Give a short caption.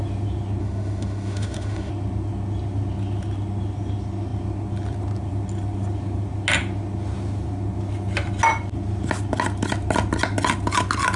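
Kitchen utensils clinking and scraping against dishes over a steady hum.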